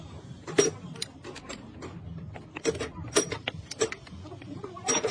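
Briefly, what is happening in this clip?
Steel gear parts and hand tools clinking and knocking against a planetary gear housing, about half a dozen separate sharp metallic clinks.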